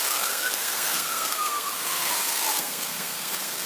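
Steady background hiss with no speech. Through it runs a faint thin tone that rises briefly and then glides slowly down in pitch for about two seconds before fading out.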